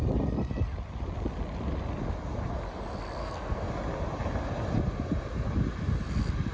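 Strong wind buffeting the microphone: a loud, uneven low rumble. A couple of short, high peeps come through about two and a half and six seconds in.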